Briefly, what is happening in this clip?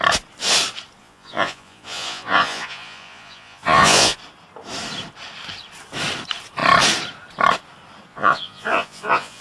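Domestic pig calling.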